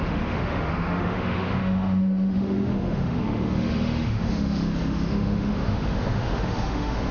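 City street traffic: cars passing on a multi-lane road, a steady rumble with an engine drone swelling over it about one and a half seconds in and again a little later.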